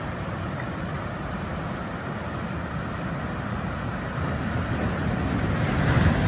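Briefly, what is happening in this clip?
Tsunami surge: seawater rushing and churning across flooded ground, with wind buffeting the microphone.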